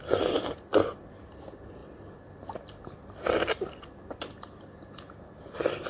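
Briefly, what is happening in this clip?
Ripe mango being bitten and chewed close to the microphone: about four wet bites into the soft flesh, with quieter mouth and chewing sounds between.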